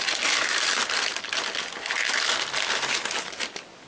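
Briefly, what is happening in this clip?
Clear plastic kit bag crinkling as it is handled open and the instruction sheet and plastic sprue are slid out.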